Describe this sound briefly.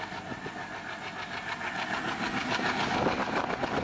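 A diesel locomotive pulls a passenger train away from a station under hard acceleration, working heavily as it comes close and passes.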